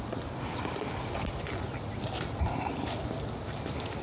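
White-tailed buck chewing dry apple chips from a hand at close range, with faint sniffing and a few sharp crunching clicks, the loudest about one and a half seconds in.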